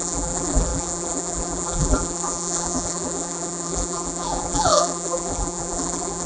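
Labrador puppy giving a few short, high whimpers about four and a half seconds in, while it wants to get through a closed door.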